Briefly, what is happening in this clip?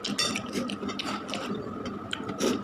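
Metal fork clinking and scraping on a plate while fried noodles are eaten, with slurping and chewing of the noodles.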